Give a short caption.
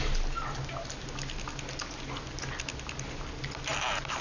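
Four-week-old puppies scrabbling and mouthing on a blanket: small scratching, clicking and nibbling sounds, with a couple of faint high squeaks.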